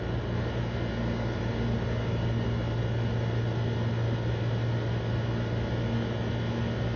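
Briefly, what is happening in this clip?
Steady machine hum: a low drone with a fainter tone above it and faint high whining tones, unchanging throughout.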